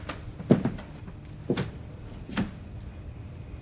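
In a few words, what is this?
knocks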